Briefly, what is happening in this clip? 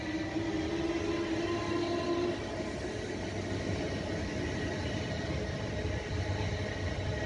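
Class 315 electric multiple unit running past along the platform.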